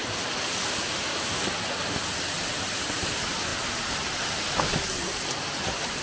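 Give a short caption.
Steady rush of flowing water, a mountain stream or waterfall.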